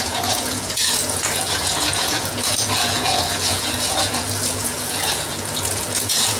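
Metal spatula scraping and clicking against an aluminium wok as eggs are scrambled in hot oil, with a few sharper knocks along the way.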